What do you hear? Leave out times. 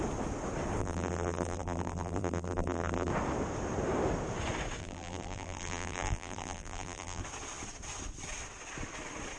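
Mountain bike speeding down a dirt road, with heavy wind rushing on the microphone and the tyres rolling over loose dirt.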